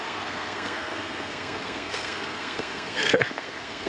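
Steady rushing hiss of river water flowing over a shallow rocky riffle, with one short sharp sound a little past three seconds in.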